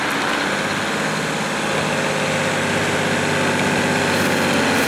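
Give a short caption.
Toyota Land Cruiser's engine running at low, steady revs as it crawls down a sandy off-road track.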